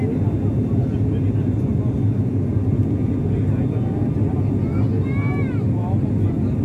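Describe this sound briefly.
Steady, loud cabin drone of a turboprop airliner in flight, the engines' low hum dominating, with faint voices rising above it a few times.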